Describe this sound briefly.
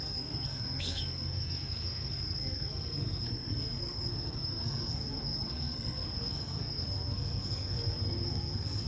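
Steady high-pitched insect drone over a continuous low rumble.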